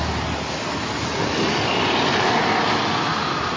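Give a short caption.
Street traffic with a bus driving past.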